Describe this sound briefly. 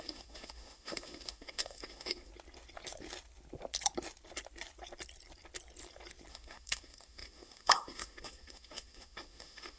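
Close-miked crunching and chewing of a crispy fried Vietnamese spring roll, the wrapper crackling in many small snaps as it is chewed. There are two louder, sharper crunches.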